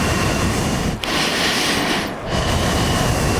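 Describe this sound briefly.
Motorcycle engine running at low revs with a steady low rumble.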